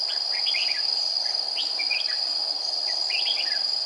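A steady high-pitched insect drone, with several short runs of chirping calls from red-whiskered bulbuls at a trap cage.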